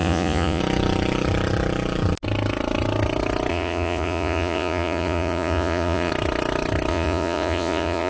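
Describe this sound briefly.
A river passenger boat's engine running steadily at low speed while the boat lies alongside a pier.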